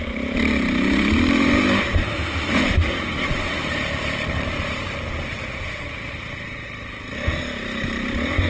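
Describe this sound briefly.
Dirt bike engine heard from onboard, revving up and down again and again as it is ridden round a motocross track, with rushing noise and frequent knocks from bumps and landings.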